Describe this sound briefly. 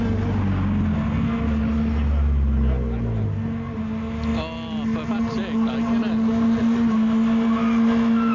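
A car engine held at high revs through a burnout, a steady high note with tyre squeal.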